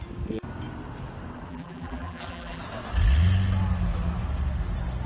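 Chevrolet Corvette ZR1's supercharged 6.2-litre V8 starting about three seconds in: a short flare, then it settles into a steady, deep idle. A fairly calm start-up.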